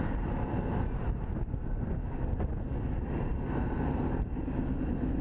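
Steady low rumble of an approaching BNSF diesel freight train, still out of sight around the bend, heard between blasts of its horn. A faint horn note comes through about four seconds in.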